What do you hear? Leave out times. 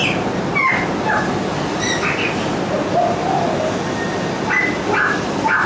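Pied butcherbird singing: phrases of short whistled notes that slide up and down.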